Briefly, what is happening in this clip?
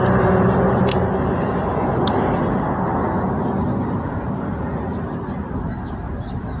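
Outdoor road-traffic noise.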